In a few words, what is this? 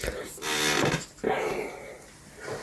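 breathing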